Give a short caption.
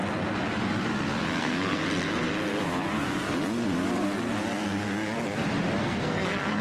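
MX2 motocross bike engines racing on the track, several at once, their revs rising and falling without a break as the bikes climb and corner.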